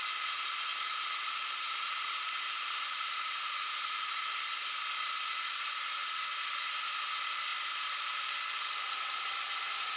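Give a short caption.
A milling machine cutting metal with a freshly resharpened end mill during its test cut, making a steady, loud cutting hiss with a high whine. It runs evenly, a sign that the reground cutter is cutting well.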